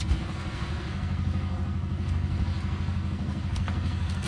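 An engine running steadily with a low, even drone. Near the end comes a short ratcheting zip of a nylon cable tie being pulled tight around wires.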